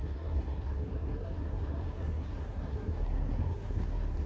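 A car driving along a road: a steady low rumble of engine and tyres, somewhat heavier about three seconds in.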